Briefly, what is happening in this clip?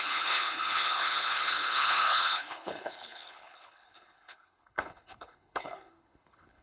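Ryobi cordless circular saw spinning up.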